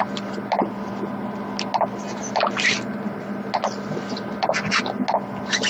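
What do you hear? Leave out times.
Cardboard trading-card boxes being handled and set down on a glass tabletop: scattered light taps and scrapes, some in quick pairs, over a faint steady hum.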